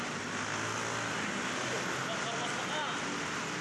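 Busy intersection traffic: cars and motorcycles driving through, with a steady wash of engine and road noise and a low engine hum in the first half.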